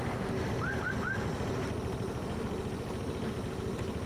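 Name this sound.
ambient noise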